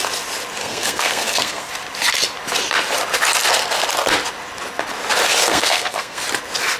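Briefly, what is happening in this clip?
A dog tearing and chewing cardboard and a paper envelope: irregular crinkling, ripping and crunching of paper, in busy stretches with short lulls.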